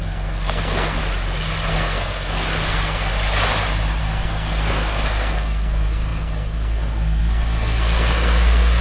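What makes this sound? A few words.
ocean waves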